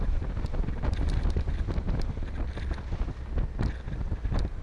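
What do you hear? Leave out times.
Wind buffeting the microphone over the running engine of an open-top beach buggy on the move, with scattered short knocks.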